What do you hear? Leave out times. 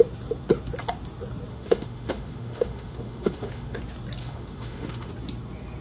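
Mastiff crunching a small frozen blueberry and goat's milk treat.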